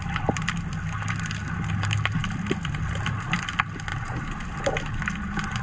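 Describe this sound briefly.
Underwater sound picked up by a GoPro in its housing: a low rumble with constant crackling clicks.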